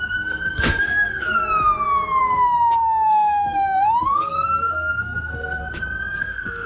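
A siren wailing: its pitch rises quickly and then falls slowly over about three seconds, twice, with a few short steady notes underneath.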